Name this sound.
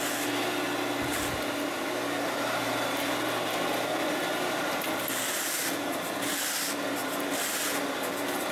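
carpet rake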